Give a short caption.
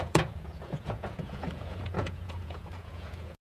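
Irregular clicks, knocks and rubbing as plastic push clips and the carpeted trunk trim panel are pressed back into place by hand, with handling noise on the phone's microphone.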